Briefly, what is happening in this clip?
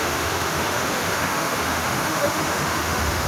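Steady rush of a small waterfall: water cascading down a natural slide of smooth rock slabs and spilling into a pool.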